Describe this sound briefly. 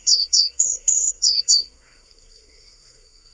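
A small songbird singing.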